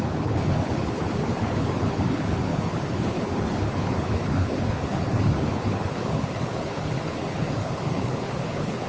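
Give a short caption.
Thin mountain waterfall cascading down a mossy rock face into a rocky stream.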